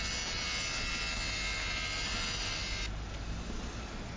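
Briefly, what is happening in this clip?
Concrete pump truck engine running steadily while wet concrete flows from the hose.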